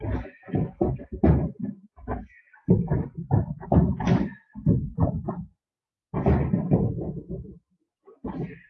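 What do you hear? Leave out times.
Kicks landing on free-standing heavy punching bags: irregular clusters of thuds and slaps, with short silent gaps between.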